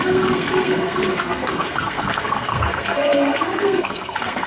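Mutton rezala gravy simmering in a kadhai over a gas burner: a steady crackle of small bubbling pops.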